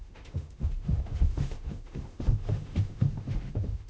Running down carpeted stairs
Recorded on a Rhode NT2-A, placed at middle of stairs. Running down
carpet, house, run, stairs